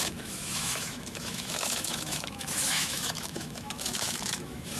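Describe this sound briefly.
Handfuls of loose, dry brown soil being scooped and poured into a plastic tub, a grainy rustling and pattering in repeated swishes.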